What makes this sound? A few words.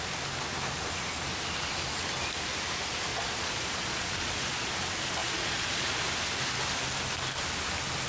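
rain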